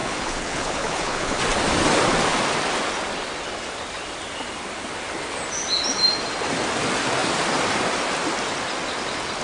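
Shallow river water rushing over rocks in a steady noisy wash, a little louder about two seconds in. Two or three brief high chirps come about six seconds in.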